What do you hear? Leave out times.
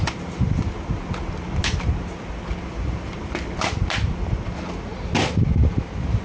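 Plastic DVD cases being handled: about a dozen sharp plastic clicks and snaps as cases are opened, shut and set down, with rustling handling noise between them.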